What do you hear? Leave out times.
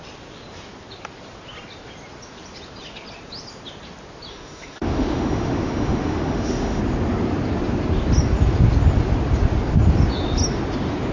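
Small birds chirping outdoors with short high calls.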